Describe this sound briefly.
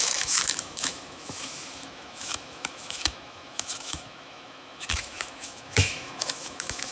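Paper-and-plastic handling noise from trading cards and a foil card pack: two stretches of crackling, sliding and crinkling with a quieter gap of a few light clicks between them.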